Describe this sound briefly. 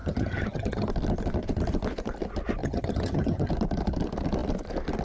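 A pink ridged plastic ring toy handled close to the microphones: squeezed, twisted and tapped by fingers, making a dense run of quick crackly clicks and taps.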